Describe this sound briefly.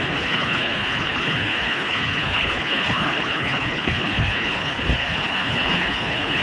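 Wind buffeting the microphone over the steady rush of waves and water along the boat's hull in heavy seas.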